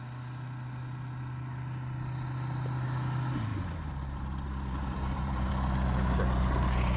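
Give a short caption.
Light-aircraft piston engine and propeller running steadily.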